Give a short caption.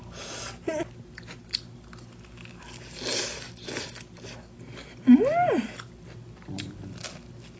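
Close-up eating sounds: crunching and chewing of lettuce salad and toasted bread, with scattered small clicks of utensils.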